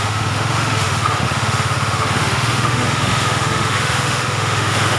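Motorcycle engine running steadily through floodwater, with rushing, splashing water over it.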